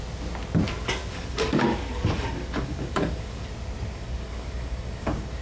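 A run of light knocks and clicks over a low steady room hum, most of them in the first three seconds and one more a little after five seconds.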